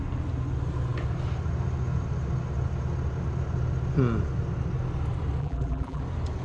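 A steady low hum, with one short falling voice-like sound about four seconds in.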